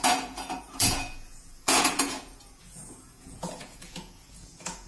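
Clicks and metal clanks at a gas stove: the burner knob turned and a steel kadai set down on the burner grate. There are three sharp knocks in the first two seconds, the last the loudest, then a few light taps.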